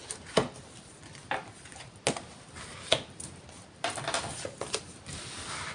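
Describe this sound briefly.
Oracle cards being dealt one at a time onto a cloth mat: faint, irregular taps and card-on-card flicks.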